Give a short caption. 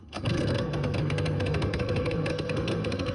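Freshly rebuilt two-stroke scooter engine with a 19 mm carburettor starting on its first attempts: a few sputters.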